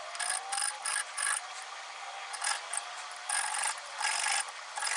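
Round needle file rasping across the edge of a small steel knife-handle spacer held in a vise, in short, uneven strokes that cut a decorative filed pattern. A sharp tap comes right at the start.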